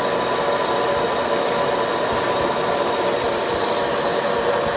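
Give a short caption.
Vertical milling machine cutting into a solid aluminium block with an end mill: a steady machining noise with several held tones from the spinning cutter over a grinding hiss, continuing without a break.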